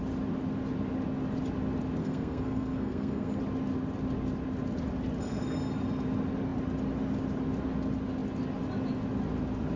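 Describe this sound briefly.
Volvo B7TL double-decker bus under way, heard from inside: its engine cooling fan gives a steady, vacuum-cleaner-like drone over engine and road noise.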